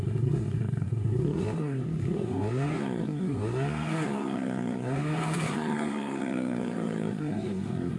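Honda Vario scooter engine with a loud racing exhaust, revved in a series of quick throttle blips that climb higher each time, then winding slowly back down to idle near the end. It is being revved to check for a hesitation in its pickup after its tuning was reworked.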